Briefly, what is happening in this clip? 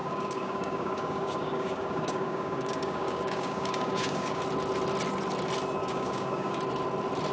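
Ride inside a Bogdan trolleybus: a steady electric whine from its drive equipment over road rumble.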